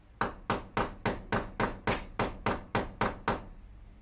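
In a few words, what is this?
hammer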